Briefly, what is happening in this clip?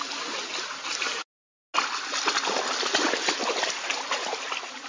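Dogs splashing and wading through shallow muddy floodwater, with water trickling and running.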